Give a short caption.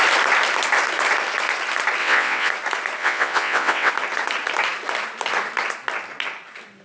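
Audience applauding.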